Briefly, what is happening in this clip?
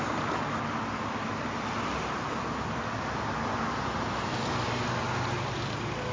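Steady road traffic: a continuous rushing hiss of vehicles with a low engine hum underneath.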